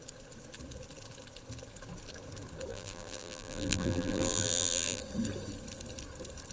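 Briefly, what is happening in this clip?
Scuba diver's regulator breathing underwater.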